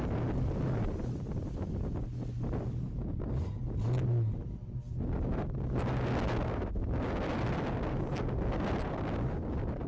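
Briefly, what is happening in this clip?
Jeep Grand Cherokee engine idling steadily.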